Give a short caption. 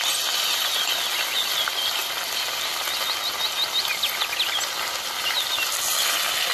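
Fish frying in oil in a wide iron pan over a wood fire, a steady sizzle, with birds chirping throughout.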